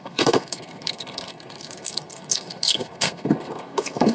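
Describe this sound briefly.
Eggs being cracked by hand: a handful of short, sharp taps and crunches of eggshell breaking over a plastic measuring cup.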